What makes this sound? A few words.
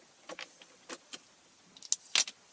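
scissors handling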